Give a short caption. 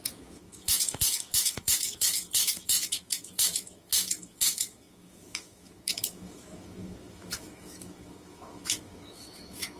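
Small revolver's action being worked by hand, freshly restored from rust.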